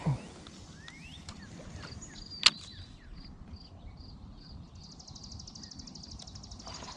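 Baitcasting reel being wound to retrieve a topwater lure, a faint rapid ticking, with one sharp click about two and a half seconds in.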